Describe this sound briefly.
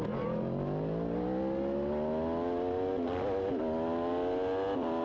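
Aprilia RSV4 superbike's V4 engine.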